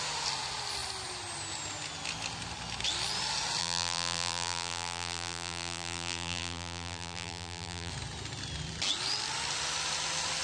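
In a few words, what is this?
power tool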